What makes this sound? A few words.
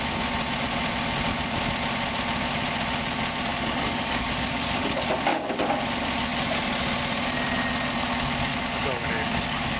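dump truck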